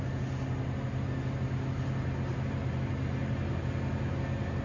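Chevrolet LT1 383 stroker V8 idling steadily on an engine dyno during warm-up, its big Comp 292XFI camshaft giving it a lopey idle. Heard through the dyno control-room window.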